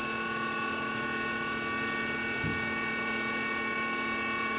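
SNK Prodigy GT-27 CNC gang tool lathe spindle running at 2,500 rpm: a steady, unchanging whine made of many pitched tones.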